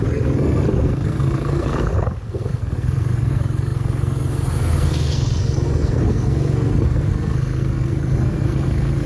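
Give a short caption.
Motorcycle engine running steadily while the bike is ridden, with wind noise on the microphone.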